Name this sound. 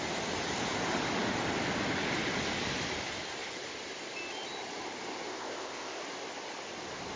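ocean surf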